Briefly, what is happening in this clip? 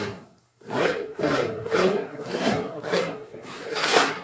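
Hand trowel scraping and smoothing a sandy mortar floor bed. It comes in long stretches of steady rubbing with a few short pauses.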